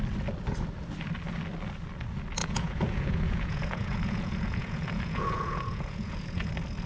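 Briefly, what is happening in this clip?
Wind buffeting the camera microphone during an e-mountain-bike ride: a steady low rumble, with a few faint clicks.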